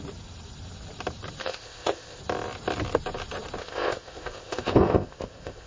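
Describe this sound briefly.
Plastic interior door panel of a 2008 Dodge Ram being pulled loose by hand: irregular plastic clicks, knocks and rattles as the panel's clips let go.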